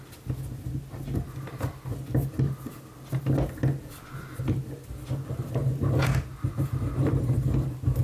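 A steel sash clamp's screw being unwound on a spring-piston air rifle, letting the compressed mainspring push the trigger block back out of the cylinder: irregular clicks, knocks and scrapes of metal parts shifting, with a sharper knock about six seconds in. A steady low hum runs underneath.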